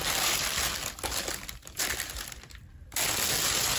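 Packaging crinkling and rustling as it is handled, breaking off briefly near three seconds in and then coming back louder.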